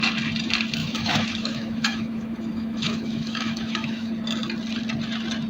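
Dry cornbread crumbs and shredded chicken being mixed and pressed by hand in a glass baking dish: faint, irregular soft crackles and rustles. A steady low hum runs underneath.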